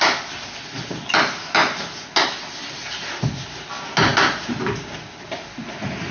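Chalk writing on a blackboard: a string of short strokes and taps as a word is written, thinning out about four and a half seconds in.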